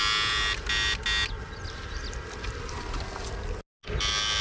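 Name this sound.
electrofishing unit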